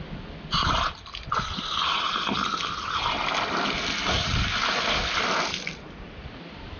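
Brass garden tap opened, water gushing out and splashing onto the pipe and ground for about five seconds, then cut off suddenly when the tap is shut. The tap is newly fitted and plumbed in.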